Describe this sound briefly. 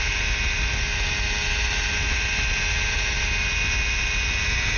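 Phantom X1 ultralight's engine and propeller droning steadily in cruise flight, heard from the open cockpit with wind rushing past.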